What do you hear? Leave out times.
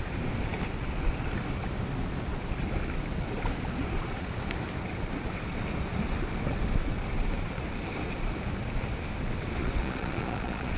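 Kayak paddling on open lake water: the paddle dipping and water splashing and lapping against the plastic hull, with a few louder splashes and some wind on the microphone.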